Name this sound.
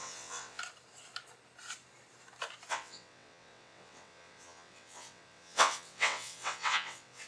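paper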